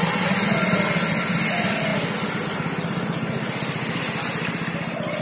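A steady engine hum that fades after about two seconds, over a background of outdoor noise.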